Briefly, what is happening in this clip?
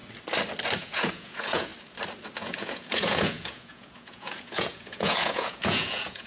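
Irregular clicks, knocks and scrapes of metal parts and tools being handled on a steel workbench as a small gold-finger circuit board is worked free of an old computer disk drive.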